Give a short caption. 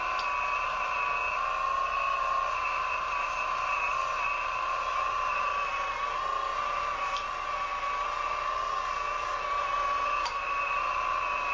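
Radio-controlled Komatsu scale-model excavator's motor whining steadily as it digs into a dirt pile, the pitch dipping slightly now and then with the load.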